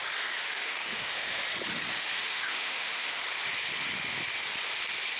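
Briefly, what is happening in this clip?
River water flowing, a steady, even rushing hiss.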